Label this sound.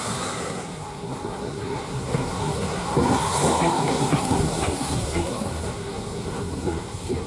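steam train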